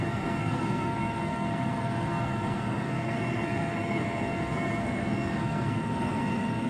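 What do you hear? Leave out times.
Mi-8 helicopter's twin turboshaft engines and rotor heard from inside the cabin: a loud, steady drone with several steady whining tones above it.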